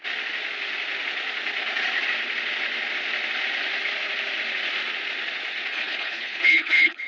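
A steady hiss of background noise, then a vintage car horn sounds two short toots and one longer blast near the end.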